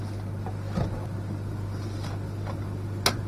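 Steady low hum with light handling sounds of the optics' plastic cases on the laser cutter's metal bed: a faint tap about half a second in and one sharp click near the end.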